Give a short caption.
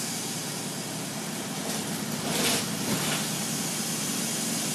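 Wright Volvo Urban Eclipse (Volvo B7RLE) single-deck bus, heard from inside at the rear: a steady engine drone with its radiator cooling fan running.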